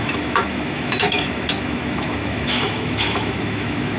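A few light metallic clicks and taps of a hand tool working the cap on a motorcycle engine's flywheel side cover, loosening it so the flywheel can be turned for timing. The loudest cluster comes about a second in.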